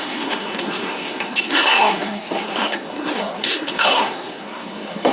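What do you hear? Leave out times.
A metal ladle scraping and knocking against a metal pot while chicken masala mixed with curd is stirred, over a steady sizzle of frying.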